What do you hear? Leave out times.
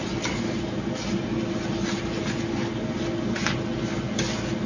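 A hand rubbing and squeezing a crumbly flour mixture in a plastic bowl: soft, irregular scrunching and rustling over a steady low hum.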